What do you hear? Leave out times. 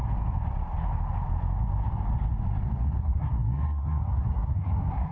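ALCO S2 switcher locomotive's six-cylinder turbocharged diesel engine running steadily as the locomotive approaches, a low rumble with a higher steady whine above it.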